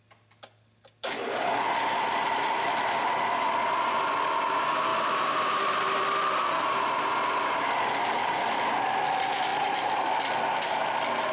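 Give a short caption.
A few light clicks.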